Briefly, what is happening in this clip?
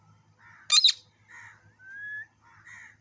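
Caged long-tailed green parakeet calling.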